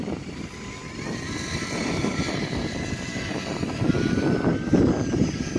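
Timber UMX ultra-micro RC plane's electric motor and propeller whining thinly in flight, the whine rising in pitch and growing louder toward the end as the plane comes closer. Strong wind buffets the microphone with a gusty rumble underneath.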